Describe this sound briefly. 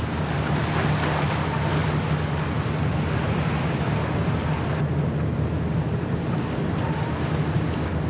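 Sea ambience: waves and wind over a steady low rumble, with no clear changes throughout.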